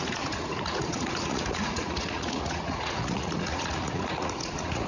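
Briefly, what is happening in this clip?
Rain clattering on a window ledge and on the body of the phone recording it: a dense, even patter of drops with countless fine ticks.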